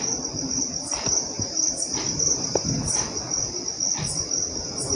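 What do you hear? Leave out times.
Insect chirping.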